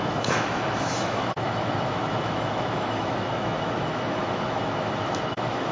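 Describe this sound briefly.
Steady background rumble and hiss.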